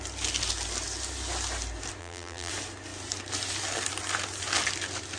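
Thin clear plastic sleeve crinkling in irregular bursts as it is pulled by hand off a rolled diamond-painting canvas.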